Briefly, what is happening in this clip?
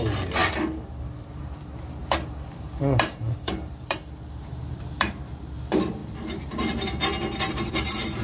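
A metal spatula scraping and stirring a ground-meat and egg scramble around a cast iron skillet, in irregular rasping strokes.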